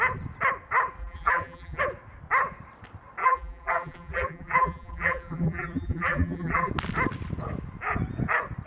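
Dog barking over and over, about two barks a second, lunging on its leash at a decoy with a bite sleeve: the driven, aggressive barking of protection bite-work training.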